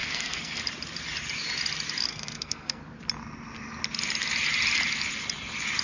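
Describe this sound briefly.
Water sloshing and trickling from a kayak paddle dipping and dripping, in swells that come and go.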